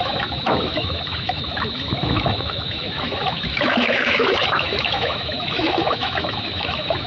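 Water splashing and trickling as a hand fishing line is pulled up out of the river beside a wooden boat, loudest for about a second around three and a half seconds in, over a steady high-pitched drone.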